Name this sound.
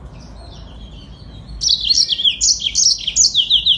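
canary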